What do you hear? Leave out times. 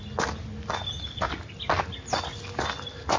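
Footsteps crunching on a dry track of dirt and fallen eucalyptus leaves, at a steady walking pace.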